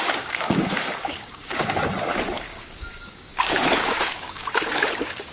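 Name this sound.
water splashing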